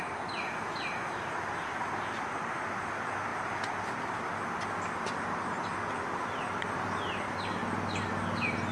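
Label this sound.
cardinal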